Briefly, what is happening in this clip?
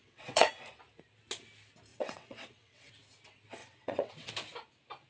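Scattered knocks and clatters from handling firewood and a metal kadai at a wood-fired clay stove.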